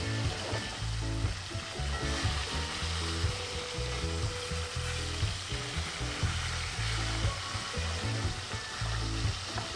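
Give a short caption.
Slices of fish frying in hot oil in a metal pot, a steady sizzle, while a metal spatula turns and scrapes them.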